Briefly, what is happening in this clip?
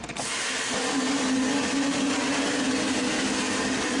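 Vapor blasting gun spraying a slurry of water and glass beads with compressed air onto an aluminium carburetor body inside a blast cabinet: a loud, steady hiss with a low hum underneath.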